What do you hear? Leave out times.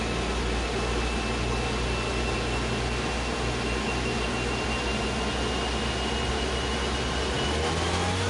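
Turbocharged Volvo four-cylinder on a chassis dyno making a full-throttle baseline pull.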